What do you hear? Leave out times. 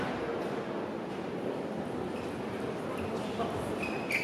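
Table tennis rally: the ball ticking off the rackets and bouncing on the table in quick exchanges.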